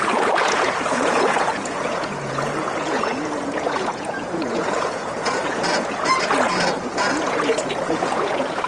Lithuania, Dusetos, at the lake Sartai
at the lake Sartai, birds fighting for place on abandoned pontoon bridge, the sound of rusty pontoons, some old women chattering
17 April 2011, 17:00